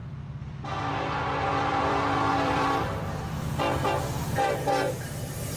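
Norfolk Southern EMD SD70ACe freight locomotive's air horn sounding a grade-crossing warning: one long blast held for about two seconds, then three short blasts. Beneath it the locomotive's diesel engine rumbles steadily, with wheel and track noise rising near the end as the train draws close.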